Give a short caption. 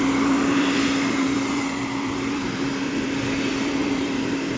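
Hand-held hair dryer running continuously: a steady motor hum under rushing air, blowing wet acrylic paint across a canvas.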